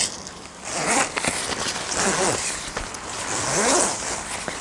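Zipper on a Carp Pro Diamond tent being pulled along in about three long strokes, each rising and falling in pitch, as the porch section is zipped back onto the tent.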